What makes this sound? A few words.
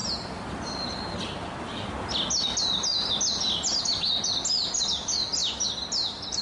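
birds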